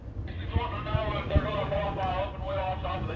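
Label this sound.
PA announcer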